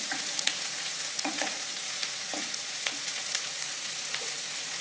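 Onions, tomatoes and green chillies sizzling steadily as they fry in ghee in a kadai, with a few light knocks of a wooden spatula against the pan as they are stirred.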